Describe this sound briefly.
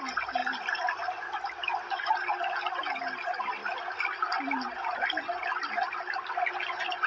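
Aquarium water bubbling steadily, a dense stream of small bubbles popping and trickling at the surface, over a faint low hum.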